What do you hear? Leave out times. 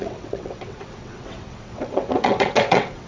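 Plastic packaging being handled at a kitchen worktable: a clear zip bag of garlic cloves and a small plastic container crinkling and rustling, with clicks and light knocks, in four short spells.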